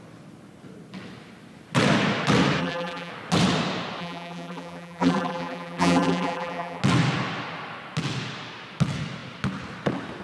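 Basketball bouncing on a hardwood gym floor: about ten sharp thuds, each trailing off in the long echo of the empty gym, the last few coming closer together.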